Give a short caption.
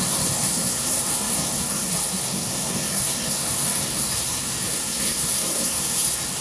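Small steam saddle-tank locomotive moving slowly.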